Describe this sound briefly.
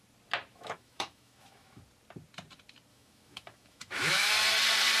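Small metal parts click and tap a few times.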